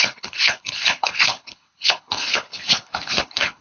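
A deck of tarot cards being shuffled by hand: quick repeated swishes and flicks of the cards, about four to five a second, with one short pause halfway through.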